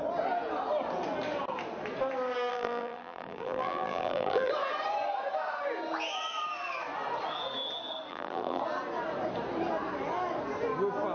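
Overlapping spectators' voices: chatter and shouts, with no single clear speaker. A short, high, steady whistle-like tone sounds about two thirds of the way through.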